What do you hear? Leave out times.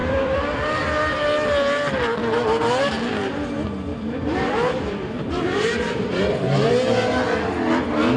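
Drift car engine revving up and down over and over in quick swings while the car slides, with tyre squeal.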